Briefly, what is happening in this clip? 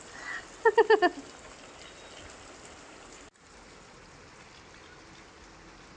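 Steady rain falling.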